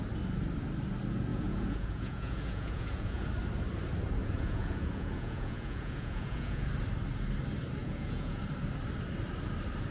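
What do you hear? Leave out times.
Street traffic.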